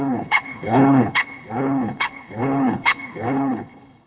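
A man wailing in comic drunken crying: a string of five long rising-and-falling cries, about one every 0.8 seconds, each broken off by a sharp gasping intake of breath.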